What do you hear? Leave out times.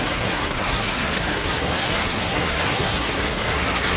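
Steady wind rushing over the microphone mixed with the hiss of heavy rain and wet-road spray, from a motorcycle riding at highway speed in the rain.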